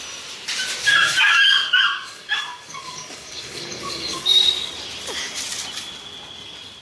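Central Asian Shepherd (Alabai) puppies yelping in a run of short, high-pitched calls, loudest between about a half and two and a half seconds in, with another brief burst a little later.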